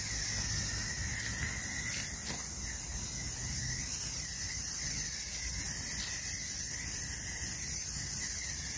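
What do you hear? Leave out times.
Aerosol spray-paint can (Krylon ColorMax paint and primer) hissing steadily as it is sprayed through a clip-on trigger handle, with a couple of faint clicks.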